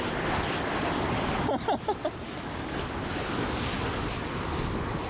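Surf washing against a rocky shore, with wind buffeting the microphone. About two seconds in comes a brief pitched sound of a few short rising and falling notes, lasting about half a second.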